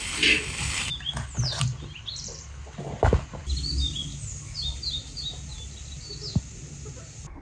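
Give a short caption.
Minced meat and chopped greens sizzling in a frying pan while a wooden spatula stirs them, with scattered scrapes and taps of the spatula on the pan.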